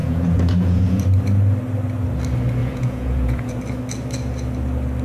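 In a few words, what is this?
nut and tube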